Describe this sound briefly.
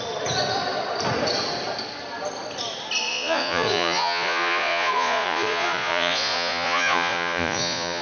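Basketball game sound in a reverberant gym: the ball bouncing on the wooden court under players, coaches and spectators calling out.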